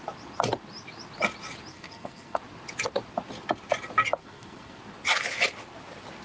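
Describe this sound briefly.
Steel mason's trowel scraping and tapping on wet mortar and stone while stones are set in a mortared wall: irregular clicks and short scrapes.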